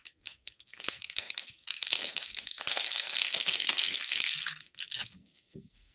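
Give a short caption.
Plastic candy wrapping and a small cellophane bag crinkling and tearing as they are unwrapped and opened by hand.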